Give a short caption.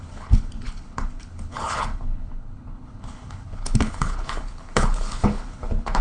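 A sealed box of 2020-21 O-Pee-Chee Platinum hockey cards and its wrapping being torn open by hand.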